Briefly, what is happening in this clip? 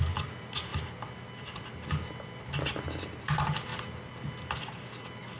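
Irregular light clicks and taps of plastic parts being handled as a replacement rear arm is worked into the frame of a Hubsan Zino 2 Plus drone.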